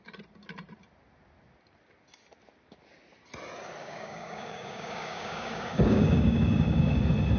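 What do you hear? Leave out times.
Gas-fired metal-melting furnace being lit.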